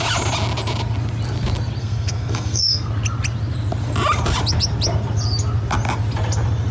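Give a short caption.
Gouldian finches giving short, high chirps scattered throughout.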